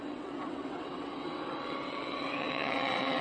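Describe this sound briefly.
Align T-Rex 550E electric RC helicopter flying past.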